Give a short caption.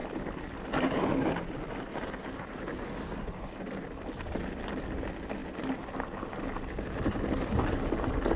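Mountain bike riding down a dirt trail.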